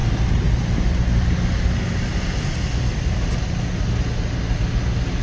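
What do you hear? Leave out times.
Doosan DX27Z mini excavator's diesel engine running steadily under hydraulic work as the arm moves and the upper structure slews round.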